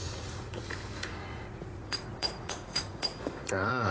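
Small bump hammer tapping a bump key in a lock cylinder: a quick run of about half a dozen light metallic taps with a brief ring, about four a second, in the second half, after a couple of fainter knocks.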